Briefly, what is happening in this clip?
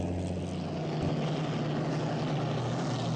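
Vintage racing hydroplanes' Allison V-12 aircraft engines running hard at speed: a loud, steady, deep engine drone under the hiss of spray.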